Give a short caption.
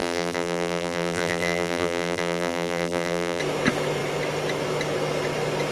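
Steady low electrical hum with a faint, fast, regular ticking from a car-amplifier dyno bench under a 40 Hz sine-wave power test.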